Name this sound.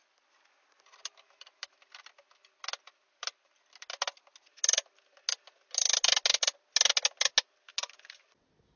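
power tool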